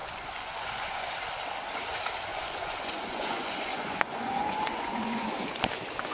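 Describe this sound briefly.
Shallow river water running over stones, with scattered splashes and sharp knocks from cattle hooves wading through the water and stepping on rocks.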